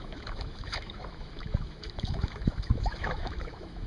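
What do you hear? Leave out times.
Kayak paddling: the paddle blades dip and splash in the water at irregular intervals, with water dripping, over a low rumble of wind on the microphone.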